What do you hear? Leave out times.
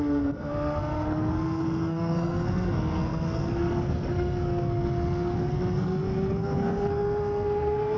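2008 Suzuki GSX-R600's inline-four engine at high revs under race riding, with heavy wind rush. Its pitch sags as the rider backs off, climbs again under acceleration, and jumps abruptly at gear changes.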